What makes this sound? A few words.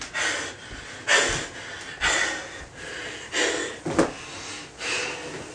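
breathing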